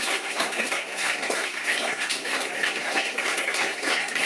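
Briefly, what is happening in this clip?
Audience applauding steadily: a continuous patter of many hands clapping.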